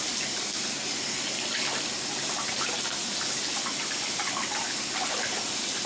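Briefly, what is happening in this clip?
Tap running steadily into a washbasin while hands wash something under the stream, with small splashes and clicks throughout.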